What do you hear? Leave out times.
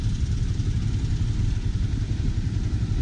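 Yamaha Y15ZR's 150cc single-cylinder four-stroke engine idling steadily, with a low, even rumble.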